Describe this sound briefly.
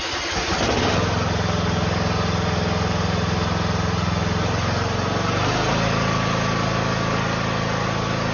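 Replacement Kohler engine on a Toro TimeCutter zero-turn mower starting up and running.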